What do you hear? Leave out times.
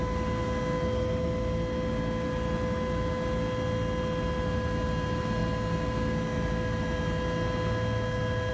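UH-1 'Huey' helicopter heard from inside its cabin as it lifts off: the steady whine of its turboshaft engine and drivetrain over the low throb of the main rotor.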